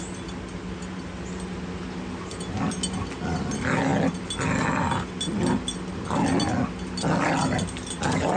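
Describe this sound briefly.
Puppies play-fighting with a larger dog.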